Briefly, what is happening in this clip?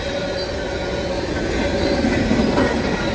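Empty coal train rolling past at close range: a steady rumble of steel wheels on rail with a thin, continuous wheel squeal.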